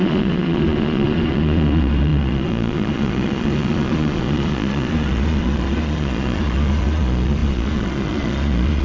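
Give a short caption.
Komatsu PW98MR-6 wheeled excavator's diesel engine running steadily while the boom slews and the bucket is tilted.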